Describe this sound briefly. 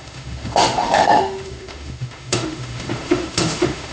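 Okra and potato frying in oil in a wok, sizzling, while a metal slotted spatula stirs them, scraping and knocking against the pan.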